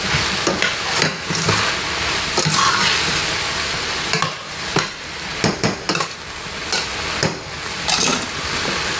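Shredded vegetables sizzling in a stainless steel pan as a metal spoon stirs them, with a steady hiss and many sharp clinks and scrapes of the spoon against the pan, more frequent in the second half.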